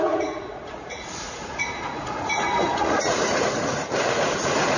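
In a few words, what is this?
freight train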